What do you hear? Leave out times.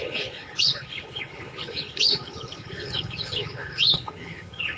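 Small birds chirping faintly.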